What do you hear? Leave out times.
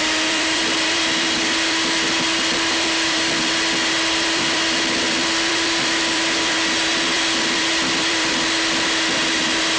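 Electric hand mixer with a single beater whipping softened butter for maple butter.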